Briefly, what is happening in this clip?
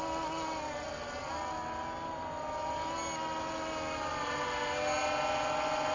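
Walkera Scout X4 quadcopter's electric motors and propellers whining in flight overhead, several pitches drifting up and down together as the throttle changes.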